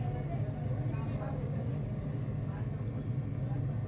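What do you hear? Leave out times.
Steady low mechanical hum, with indistinct voices talking in the background.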